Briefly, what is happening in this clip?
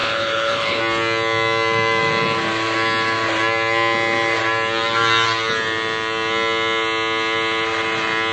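Electric hair trimmer running steadily with a buzzing hum as it is drawn through hair, its tone wavering slightly as the blades meet the hair.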